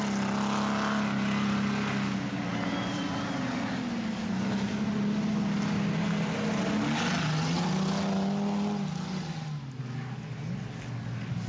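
Speedway sedan engines running hard as the cars lap a dirt track, a steady drone whose pitch rises and dips as they accelerate and lift off. It eases slightly about nine and a half seconds in.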